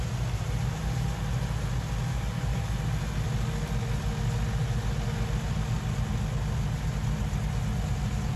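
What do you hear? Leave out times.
Sonalika Worldtrac 75 tractor engine running steadily under load, driving a straw reaper through stubble.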